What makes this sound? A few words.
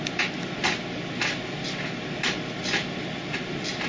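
cat chewing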